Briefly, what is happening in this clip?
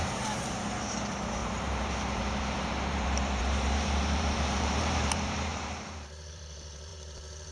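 A heavy truck towing two grain trailers drives past on a dirt track.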